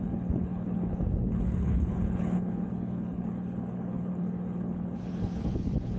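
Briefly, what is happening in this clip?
Wind buffeting and rumbling on a camera's microphone while parasailing high above the sea, with a steady low hum running underneath.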